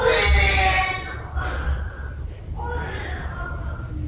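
A newborn baby crying in the background: one louder wailing cry about a second long near the start, followed by two fainter cries.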